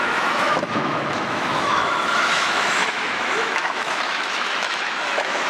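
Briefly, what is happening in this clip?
Ice hockey play: skates scraping the ice and sticks and puck clattering in many short knocks, over a steady wash of rink noise.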